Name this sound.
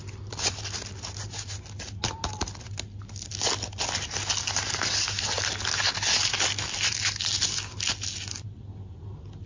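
foil wrapper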